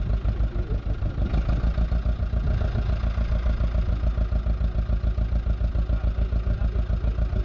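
Engine idling steadily close by, a rapid, even throb with its weight low down.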